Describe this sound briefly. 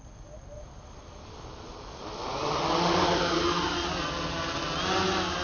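Quadcopter's four NTM 900kv brushless motors with 10x4.5 propellers spinning up and lifting off.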